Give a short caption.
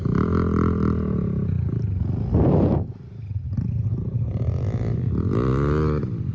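Motorcycle engine revving hard over and over, rising and falling in pitch, as the rear wheel spins on loose gravel.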